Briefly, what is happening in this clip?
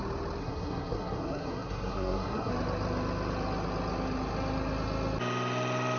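Nissan hook-lift truck's diesel engine running under load while its hydraulic arm works the tilted dump body, the pitch rising slowly.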